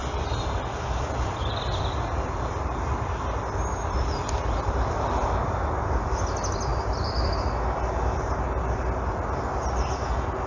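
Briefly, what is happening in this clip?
Steady outdoor background rumble with faint, short bird chirps scattered through it.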